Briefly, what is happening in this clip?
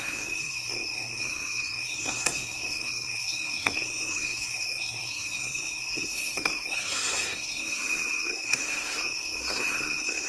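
Steady night insect chorus: a constant high-pitched trill in two bands, with short runs of faster chirping now and then. A few sharp faint clicks come through on top.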